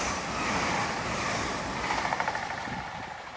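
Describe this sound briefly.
Great Western Railway Class 800 IET passenger train passing close by.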